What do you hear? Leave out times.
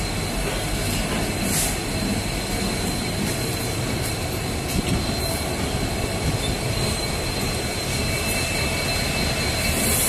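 Passenger train of ICF coaches running along the track, heard from an open coach doorway: a steady rumble of wheels on rail with a few light clicks.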